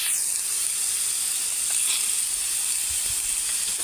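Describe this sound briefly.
Pork slices sizzling on a hot ribbed grill plate, a steady sizzle throughout.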